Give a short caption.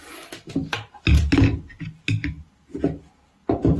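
Packaging being handled and opened.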